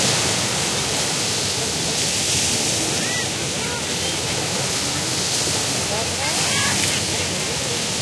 OCEAN Large beach with medium crowd
Large beach atmosphere with some crowd
ocean, coast, seaside, shore, sea, water, atlantic, crowd, beach, waves, wave